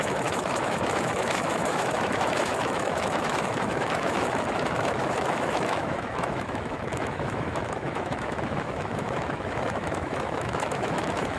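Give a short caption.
Steady tyre and wind noise of a car travelling at highway speed.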